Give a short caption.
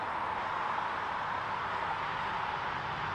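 A steady wash of road-traffic noise, with the faint drone of the approaching train's diesel locomotive coming and going underneath.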